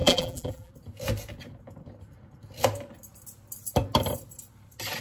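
A knife cutting radishes, knocking sharply and irregularly against the board about half a dozen times.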